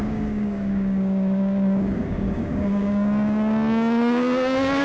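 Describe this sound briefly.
Triumph Daytona 675 three-cylinder engine at racing speed, recorded on board. It is loud throughout, and its pitch rises and falls with acceleration, gear changes and braking.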